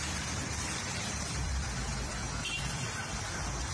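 Steady low outdoor rumble of wind on the phone microphone and road traffic. About two seconds in comes a brief click, followed by a short high beep.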